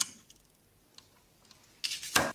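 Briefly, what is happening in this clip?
Irregular clicks, taps and light scrapes from a screwdriver and gloved hands working on the plastic case and metal chassis of a 1979 National Panasonic mini TV being taken apart.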